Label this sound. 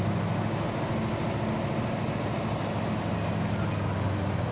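dump truck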